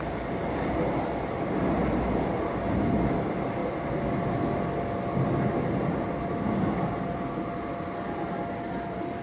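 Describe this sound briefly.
Seoul Subway Line 9 train heard from inside the passenger car as it pulls out of the station and runs into the tunnel.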